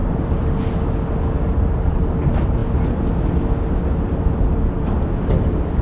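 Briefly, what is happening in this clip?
Passenger ferry's engine running with a steady low drone and rush of noise.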